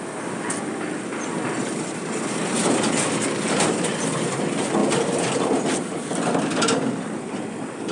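Engines of a truck and a forklift running close by, the forklift carrying a large steel ship plate, with a steady engine noise and repeated metallic rattles and clanks, loudest in the middle.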